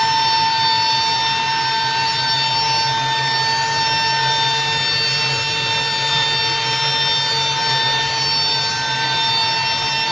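C-130H's electric auxiliary hydraulic pump running with a steady high whine over a hiss while it drives the cargo ramp door down.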